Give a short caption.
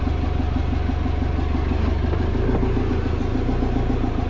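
Vehicle engine running steadily with a low rumble.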